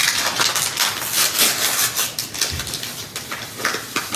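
Instant pudding packaging being torn open by hand: a run of quick paper and plastic crinkles and crackles that die away near the end.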